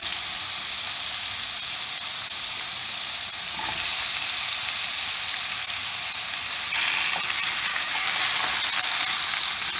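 Pumpkin cubes sizzling in hot oil in a stainless steel pan as they are dropped in by hand, with a few small knocks of pieces landing. The steady hiss grows a little louder about two-thirds of the way through, and near the end a wooden spatula stirs the pieces.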